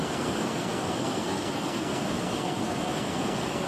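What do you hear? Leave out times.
Whitewater rapids of an artificial slalom channel rushing steadily as loud, continuous churning water.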